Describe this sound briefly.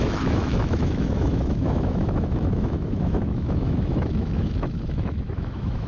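Twin propeller engines of a fixed-wing uncrewed aircraft running at high power for take-off, mixed with a rushing noise.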